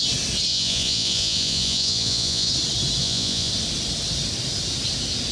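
Outdoor insect chorus: a faint, shrill, high-pitched drone that pulses about twice a second at first, with a still higher hiss coming in long bursts above it, fading gradually.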